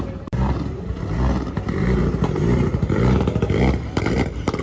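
Mitsubishi Lancer Evolution rally car's turbocharged four-cylinder engine, loud, revving up and down repeatedly as the car pulls away and passes close by. Sharp exhaust pops and crackles come in the last second, then the sound cuts off abruptly.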